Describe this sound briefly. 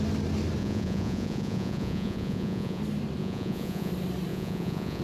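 Scania OmniCity bus's diesel engine running, heard from inside the saloon over road noise.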